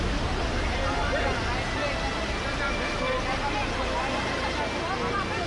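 Flash-flood water rushing loudly across open ground in a dense, continuous wash of noise, with people's voices shouting faintly underneath.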